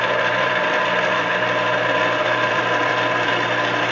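An old Hy-Gain antenna rotator running, its small motor and gear-reduction drive humming steadily as it slowly turns the antenna mount.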